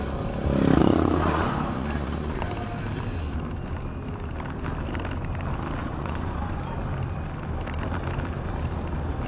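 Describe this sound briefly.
Steady road and engine noise of a car driving, heard from inside the cabin as a low hum.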